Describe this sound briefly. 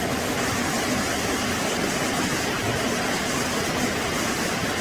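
Water pouring down a dam spillway over rocks into the pool below, a steady rushing sound.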